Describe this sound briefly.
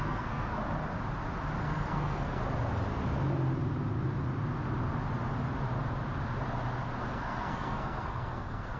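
Steady road traffic noise from nearby cars.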